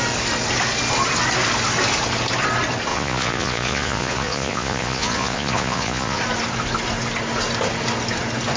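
Tap water running and splashing onto a plastic cutting board and a whole red fish as it is rinsed, loudest for about the first two and a half seconds, then softer, with wet hand-rubbing on the fish. A steady low hum runs underneath.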